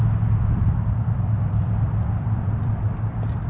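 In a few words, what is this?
golf shot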